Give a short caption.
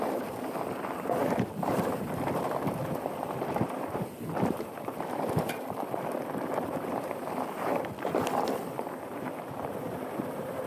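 Downhill mountain bike ridden fast over a rocky dirt and gravel trail, heard from a helmet-mounted GoPro: a continuous rush of tyre noise on loose ground, broken by frequent irregular clicks and knocks as the bike rattles over stones.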